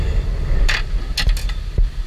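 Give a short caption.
A few sharp clicks and knocks as a landing net's metal frame and handle are handled against the boat's side while a fish is worked out of the mesh.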